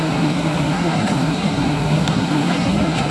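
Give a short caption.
JCB backhoe loader's diesel engine running steadily at low throttle.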